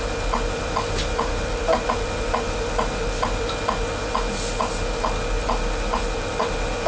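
Floppy drive reading the installer disk: faint, even clicks about twice a second as the drive's head steps from track to track.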